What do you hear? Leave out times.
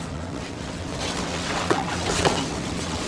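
Scissors snipping through neoprene wetsuit fabric, with the rustle of the suit being handled, over a steady low hum.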